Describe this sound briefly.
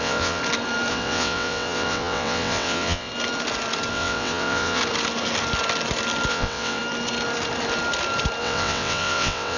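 Ryobi RBV3000CESV corded electric blower-vac running in vacuum mode: a loud, steady motor whine with a crackle of dry leaves being sucked in and chewed up by the mulching impeller.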